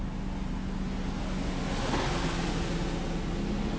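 Twin Volvo Penta D6 marine diesels running steadily at slow cruise, joined about halfway through by a jet ski coming up close alongside, its engine note and the hiss of its spray growing louder near the end.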